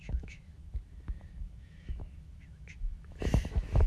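A person's quiet whispering and breathy mouth noises with a few light clicks, then a louder breathy burst near the end.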